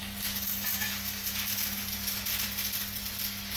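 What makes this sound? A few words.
electric motor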